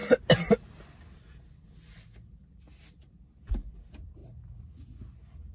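A man coughing three times in quick succession, then a low thump about three and a half seconds in.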